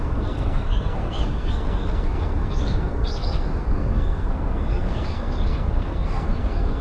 koishikawa korakuen gardens, tokyo - pond reflecting skyscrapers and white bird
garden sonority poema